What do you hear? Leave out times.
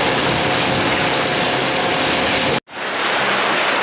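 Water rushing and splashing along a sailing yacht's hull, with wind buffeting the microphone.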